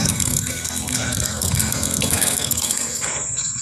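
Bicycle ride noise: repeated rattling knocks of the bike and its camera mount over a concrete road, with rumble on the microphone. About three seconds in the knocking stops and a steady high insect buzz takes over.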